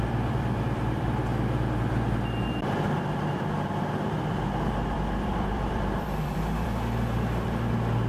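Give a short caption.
CrossCountry Voyager diesel multiple unit running alongside the platform.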